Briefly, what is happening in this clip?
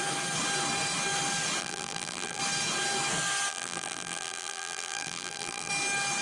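CNC router spindle running with a 90-degree V-bit: a steady high whine over a loud hiss, with a lower rumble that comes and goes.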